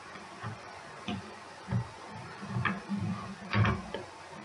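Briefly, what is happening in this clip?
Scattered light clicks and knocks of a plastic figure being handled and lifted off its plastic base, about half a dozen in all.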